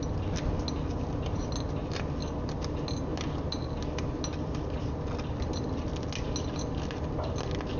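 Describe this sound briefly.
Crisp-cooked bacon being broken up by hand over a dish.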